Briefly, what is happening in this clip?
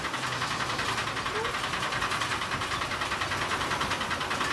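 Street traffic with a tram.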